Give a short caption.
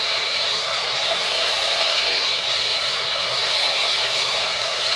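Handheld hair dryer running steadily as it blow-dries a person's hair: a loud, even rush of blown air without a break.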